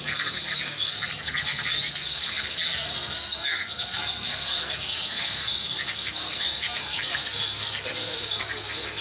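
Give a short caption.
Small birds chirping and calling continuously, a steady stream of short, quickly repeated high chirps.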